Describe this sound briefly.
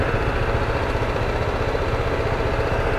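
BMW G310GS's single-cylinder engine running at low, steady revs with an even pulse as the motorcycle rolls slowly along a dirt track.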